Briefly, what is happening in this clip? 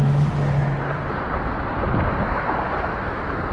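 Dinghy outboard motor running steadily under way.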